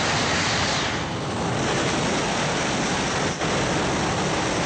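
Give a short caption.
Tohoku Shinkansen bullet trains, E5 series sets and an E5/E6 coupled set, passing through a station at high speed: a loud, steady rush of air and rolling noise.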